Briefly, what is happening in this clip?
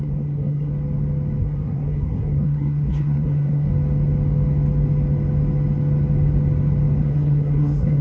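Boeing 737-900's CFM56 jet engines running at taxi power, heard inside the cabin over the wing.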